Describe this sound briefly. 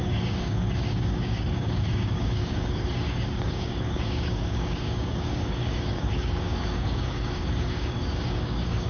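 Chorus of night insects, crickets chirping steadily with an even, pulsing rhythm, over a low steady hum.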